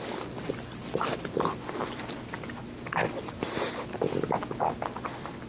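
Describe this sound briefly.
Boston terrier chewing a pig ear: irregular crunching and gnawing, with a few louder crunches scattered through.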